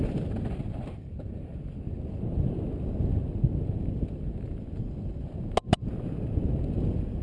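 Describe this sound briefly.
Mountain bike descending a rough dirt singletrack, heard from a helmet-mounted camera: a steady low rumble of tyres on dirt, the bike rattling and wind on the microphone.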